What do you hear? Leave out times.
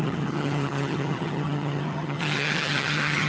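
A motor vehicle engine humming steadily in the background.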